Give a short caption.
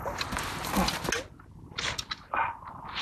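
Rustling and knocks of someone settling into a folding camp chair.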